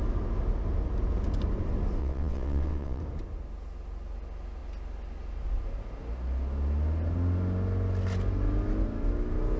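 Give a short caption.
Jaguar XF 20D's 2.0-litre four-cylinder diesel heard from inside the cabin, pulling at full throttle from a standstill.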